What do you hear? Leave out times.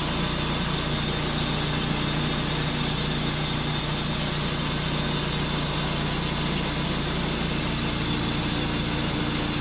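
Wood-Mizer LT35 bandsaw sawmill running steadily as its sawhead travels along a log.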